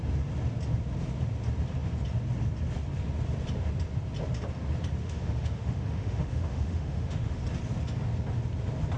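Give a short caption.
Tram running along the rails, heard from inside the car.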